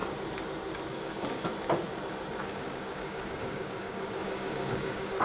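Harz narrow-gauge steam tank locomotive moving off slowly, giving three widely spaced exhaust chuffs (the last and loudest near the end) over a steady hiss and hum.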